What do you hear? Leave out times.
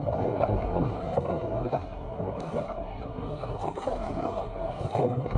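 Sea water splashing and rushing along the hull of a Stealth 457 fishing ski as it is paddled downwind, with the paddle blades splashing in and out of the water at irregular moments throughout.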